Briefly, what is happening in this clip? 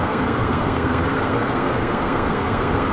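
Steady rush of air with a low mechanical hum in a chassis-dyno cell, the noise of its cooling fans; no engine revving.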